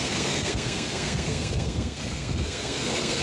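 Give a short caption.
Typhoon wind blowing hard in gusts, buffeting the microphone in a loud, continuous storm noise.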